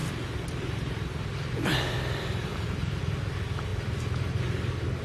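Engine idling steadily: a continuous low rumble, with one brief falling sound about two seconds in.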